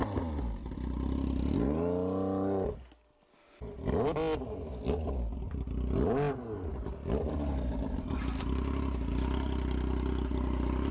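Motorcycle engine revving up and down in short bursts, with a brief dropout about two and a half seconds in, then settling into a steady idle for the last several seconds.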